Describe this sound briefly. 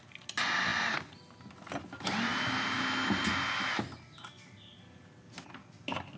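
Porter-Cable cordless drill/driver backing out the screws of an RV door lock's mounting plate, in three runs.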